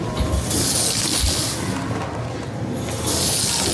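Stretched metal slinky on a tile floor, its coils giving a hissing metallic shimmer as a compression pulse is sent along it, twice: once about a second in and again near the end. A soft low thud comes between the two.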